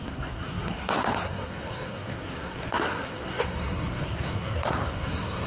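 A cricket bat striking a cricket ball in net practice: sharp cracks roughly every two seconds, the first a quick double knock, with a fainter knock near the end.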